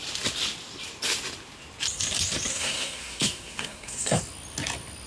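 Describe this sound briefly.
Cut wooden sapling poles knocked and dropped onto a pile, with rustling through dry leaf litter.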